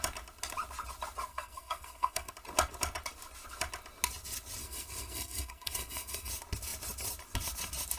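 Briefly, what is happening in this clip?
Stiff round stencil brush scrubbing and dabbing paint through a stencil onto fabric: irregular scratchy rubbing strokes with small taps, over a steady low hum.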